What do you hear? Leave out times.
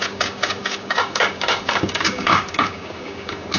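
Hand screwdriver turning small screws into the plastic housing of a Milwaukee M18 battery pack.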